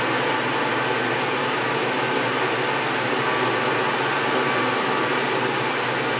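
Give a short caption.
A small blower fan runs steadily alongside AC stick welding with E6011 rod.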